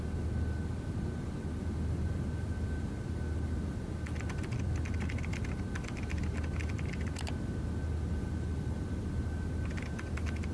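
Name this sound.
keyboard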